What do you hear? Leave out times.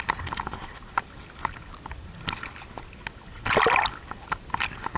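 Choppy lake water sloshing and splashing at the waterline against the camera, with irregular sharp knocks and taps.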